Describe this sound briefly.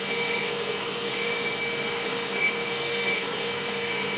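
Portable electric ventilation blower with a yellow flexible duct running steadily with a motor hum and high whine.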